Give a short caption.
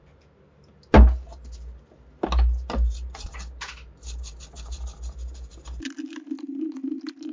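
Metal rifle parts and tools being handled and set down on a work mat.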